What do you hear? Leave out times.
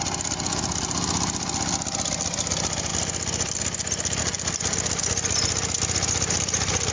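Kubota K75 hand tractor's single-cylinder diesel engine running steadily while its rotary tiller churns dry soil.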